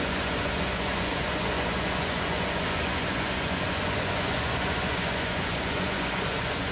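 Motorboat cruising: a steady rush of wind and water over the hull, with the low, even drone of its MerCruiser 4.3 V6 sterndrive engine underneath.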